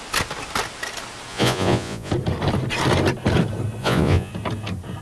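VCR mechanism loading a VHS tape: a series of clicks and clunks over a low motor whirr.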